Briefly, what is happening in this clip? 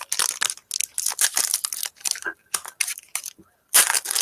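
Trading card pack wrappers being torn open and crumpled.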